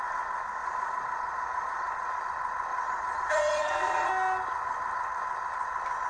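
Model train's horn sound, a short blast of about a second made of several held tones, about three seconds in, from a sound-fitted OO gauge model, over a steady electrical hum.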